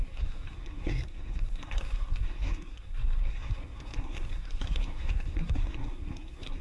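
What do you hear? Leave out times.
Mountain bike rolling down a rocky gravel singletrack: a constant low rumble of wind on the microphone, with tyres crunching over stones and the bike rattling and clicking over the bumps.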